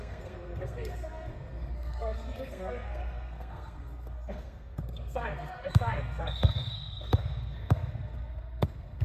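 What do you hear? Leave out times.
Volleyball rally on an indoor court: sharp ball contacts, short squeaks of sneakers on the court surface, and players' shouts, all echoing in a large gym hall.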